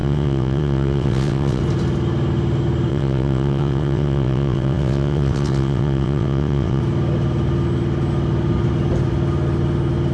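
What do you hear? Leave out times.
Steady hum of a 2017 New Flyer XDE40 diesel-electric hybrid bus driving, heard from inside, with road noise.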